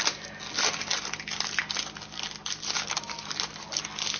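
Foil wrapper of a Pokémon card booster pack crinkling as it is worked open by hand, a dense run of irregular crackles.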